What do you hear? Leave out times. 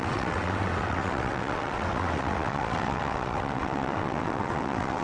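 Steady outdoor noise of road traffic.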